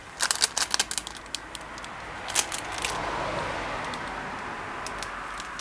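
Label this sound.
snack wrapper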